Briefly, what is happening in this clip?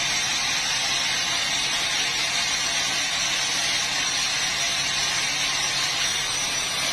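A sawmill's band saw runs steadily, its blade cutting lengthwise through a large log.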